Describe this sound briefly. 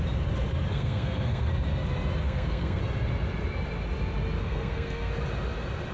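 Street traffic ambience.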